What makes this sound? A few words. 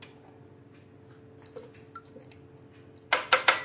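yogurt pot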